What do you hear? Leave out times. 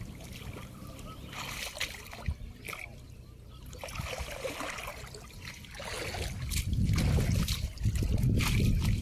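Shallow water splashing and sloshing as a bamboo-poled push net is shoved through it by a wading person, with trickling water.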